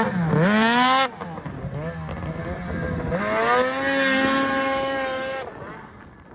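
Snowmobile engine revving hard as the sled accelerates through snow, its pitch climbing steeply and then cutting off suddenly just over a second in. A second run rises and holds at high revs, then fades as the sled pulls away.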